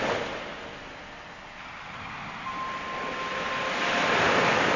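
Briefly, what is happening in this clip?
Ocean surf washing onto a beach.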